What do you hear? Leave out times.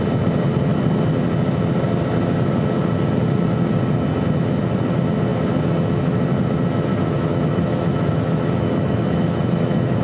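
Helicopter in flight, heard from inside the cabin: a steady, unchanging drone of engine and rotors with several high, steady whining tones over it.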